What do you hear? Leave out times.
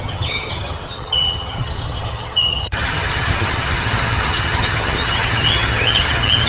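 Small birds chirping over open-air background noise.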